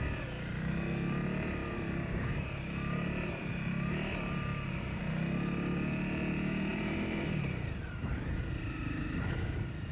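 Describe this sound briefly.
Honda CRF250L's 250 cc single-cylinder four-stroke engine running under way, the throttle rising and falling.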